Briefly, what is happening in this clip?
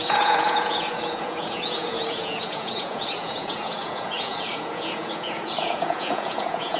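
Several small songbirds singing and chirping at once, quick high trills and twitters overlapping throughout, with a few louder calls standing out. A faint steady low hum runs underneath.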